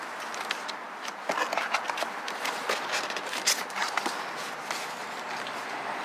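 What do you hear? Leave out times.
Cardboard packaging being handled: irregular scrapes, rustles and light knocks as a cardboard insert is pressed on and lifted out of a box, over a steady background hiss.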